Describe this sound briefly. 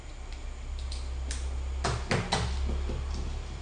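Ice pick stabbing and breaking a block of ice in a stainless steel sink.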